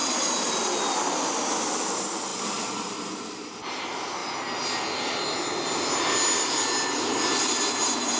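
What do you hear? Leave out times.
Jet aircraft engine noise, a loud steady rush with a whine that falls in pitch.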